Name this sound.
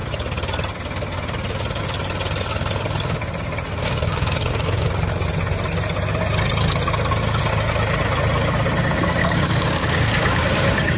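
tractor engine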